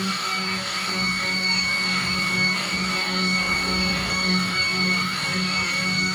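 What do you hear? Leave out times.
Handheld electric sander running steadily against body filler on a car door, with a constant high whine over a low hum that wavers as the sander is pressed and worked over the panel.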